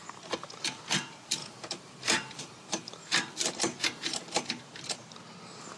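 Irregular sharp metal clicks and clacks, more than a dozen over about five seconds, from a go-kart's homemade shift linkage built from snowblower parts as it is worked back and forth.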